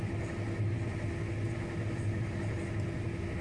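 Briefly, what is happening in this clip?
Claas Lexion 770 combine harvester heard from inside its cab while cutting and unloading grain: a steady engine and machinery drone with a low hum.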